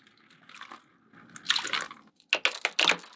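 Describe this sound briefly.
Water splashing and trickling in a shallow model pool as plastic plants are set into it and fish are tipped in from a cup, in several short bouts.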